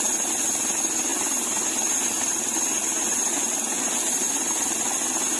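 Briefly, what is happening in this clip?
Airbus H145 helicopter running at ground idle on the pad: a steady high turbine whine over the broad rush of its engines and turning rotor, holding level with no change.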